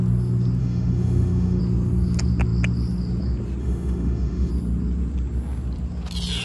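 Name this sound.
insect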